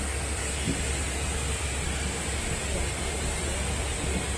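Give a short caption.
Steady hiss of steam escaping along a standing steam-hauled train, its locomotive LMS Black Five 45407 waiting at a signal.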